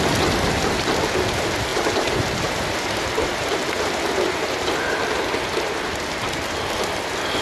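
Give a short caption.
Heavy rain pouring steadily in a windstorm, with a few low gusts buffeting the microphone.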